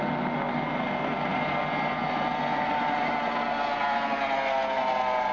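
Outboard engine of a race boat running flat out on a high-speed pass, a high-pitched whine over the hiss of spray; the pitch falls over the last couple of seconds as the boat goes by.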